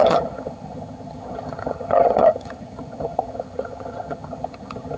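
Vehicle rolling over a loose gravel road: a steady rumble of tyres on stones, with two loud jolts, one a little under half a second in and one near two and a half seconds in, plus a few smaller knocks.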